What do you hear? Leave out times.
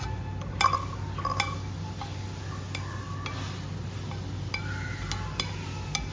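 Fried rice being scraped out of a ceramic-coated frying pan into a ceramic bowl.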